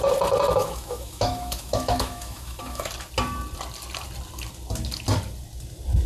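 Beef stew poured from a stainless-steel pan into a steel pot, with a metal utensil scraping the pan and several sharp metallic clanks, the clearest about 1, 3 and 5 seconds in.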